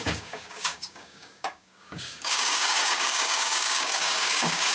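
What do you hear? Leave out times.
Metal tubing handled on a wooden workbench and set in a bench vise: a string of knocks, clinks and scrapes.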